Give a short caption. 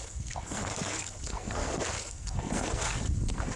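Wind buffeting the microphone over water noise from an inflatable boat moving across open water, rising and falling unevenly.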